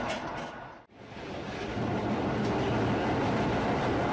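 Running noise inside the motor car of a Polish EN57 electric multiple unit at about 75 km/h: a steady rumble of traction motors and wheels on the rails. About a second in, the sound dips briefly to almost nothing, a fade from the modernised EN57AL's motor-car recording over to the EN57's.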